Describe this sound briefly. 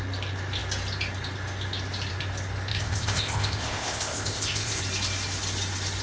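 Vegetable fritters sizzling and crackling as they deep-fry in hot oil in a wok, with a steady low hum underneath.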